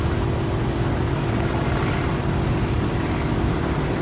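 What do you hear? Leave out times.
Steady distant city rumble with a constant low hum.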